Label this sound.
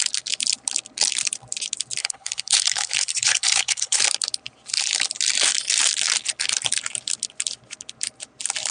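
card pack wrapper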